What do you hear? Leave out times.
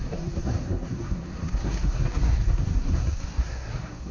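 Steady wind rush on a GoPro's microphone as a downhill mountain bike runs fast over a dirt trail, with tyre noise on the loose dirt and scattered small knocks and rattles from the bike.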